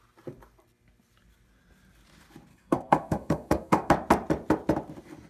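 Sharp knocks on a metal bullet mold holding freshly cast zinc: two single knocks, then a quick run of about a dozen knocks, roughly five a second, fading near the end.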